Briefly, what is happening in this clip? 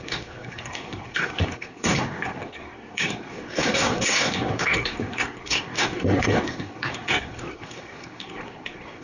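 Two people eating rice and curry with their hands: chewing and mouth noises, fingers mixing rice on steel plates.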